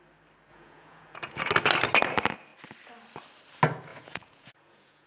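Handling noise from a phone being picked up and repositioned: a burst of rubbing and knocking on the microphone lasting about a second, then a few sharp knocks, the loudest about three and a half seconds in.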